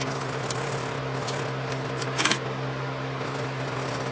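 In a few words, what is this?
toothbrush scrubbing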